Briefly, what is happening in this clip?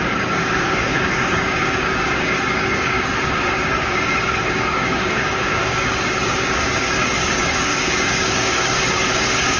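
Steady machine hum and hiss with a few constant tones.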